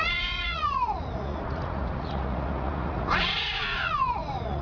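Cats yowling at each other in a territorial standoff: two long drawn-out yowls, the first about a second long, the second longer, starting harsh and sliding slowly down in pitch.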